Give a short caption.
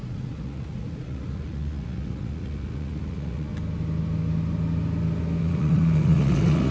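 Vehicles driving in.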